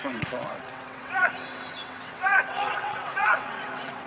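A bird calling three times, short arching calls about a second apart, over a faint steady hum.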